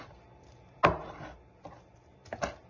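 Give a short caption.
Meat cleaver chopping raw chicken on a plastic cutting board. The chops are sharp and irregular, often two or three close together, with quieter scraping and handling of the meat between them.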